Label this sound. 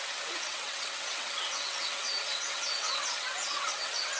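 birds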